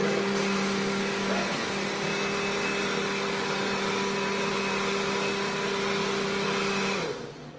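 Countertop blender running at steady high speed, blending a mayonnaise, chile and shallot sauce. It is switched off about six and a half seconds in, and the motor winds down quickly.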